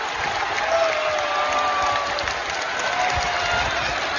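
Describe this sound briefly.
Large stadium crowd of football supporters cheering and clapping, with a few long held calls standing out above the steady crowd noise.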